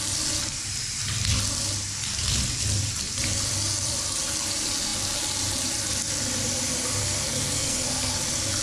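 Bathtub wall faucet running, a steady stream of water pouring from the spout into the empty tub, as the newly installed faucet is tested.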